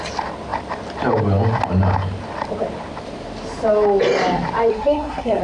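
Brief indistinct voice sounds in a lecture room: two short murmured utterances, about one and a half seconds in and again near the end, with a few light clicks between them.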